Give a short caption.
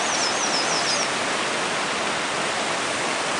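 Fast, shallow mountain stream rushing over rocks.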